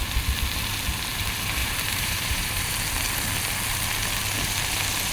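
Diced white onions sweating in butter in a pan, giving a steady sizzle.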